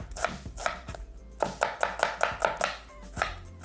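Chef's knife slicing a red onion finely on a wooden cutting board: sharp knocks of the blade through the onion onto the board, a few spaced strokes, then a quick run of about seven around two seconds in, then two more near the end.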